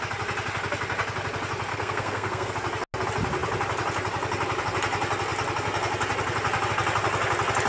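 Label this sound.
power tiller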